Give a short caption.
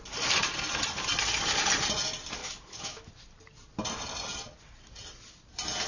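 Metal clattering and scraping in several bursts from a trolley jack carrying a Ford Ka's steel rear beam as it is handled and moved on concrete.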